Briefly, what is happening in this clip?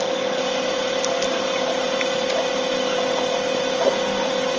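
Steady hum with one constant mid-pitched tone and a few fainter higher ones, like a fan or appliance running in a small room.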